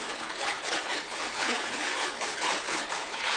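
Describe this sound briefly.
Latex modelling balloons rubbing and squeaking against each other and the fingers as they are twisted and wrapped together by hand, a close, continuous run of short crackling strokes.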